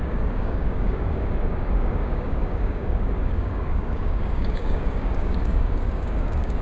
Holiday, Sitting under the bridge, Sunny mild weather, Birds singing, Traffic Sound, Binaural recordings, Zoom H4n+ Soundman OKM II
Taipei City, Taiwan